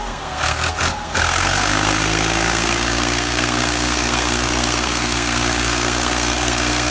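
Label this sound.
tractor engine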